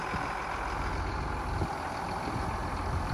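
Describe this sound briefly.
Massey Ferguson 7718 tractor's six-cylinder diesel engine idling steadily.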